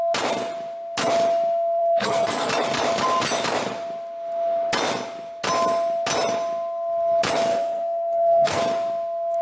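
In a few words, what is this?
pistol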